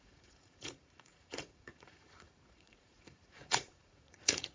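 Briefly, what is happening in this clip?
Hands kneading, squeezing and stretching a large mass of slime made from clear slime mixed with foam and clay, giving irregular sharp pops, clicks and crackles.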